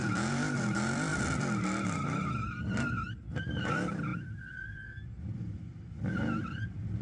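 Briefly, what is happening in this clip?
Chevrolet Chevelle SS doing a burnout on a wet pad. The engine revs up and down again and again while the rear tyres squeal in a steady high note, in two long spells with a quieter lull between them.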